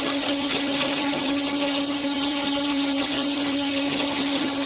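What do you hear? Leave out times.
Granbo ultrasonic cleaner running with glasses in its water-filled tank: a steady buzzing hum over a hiss.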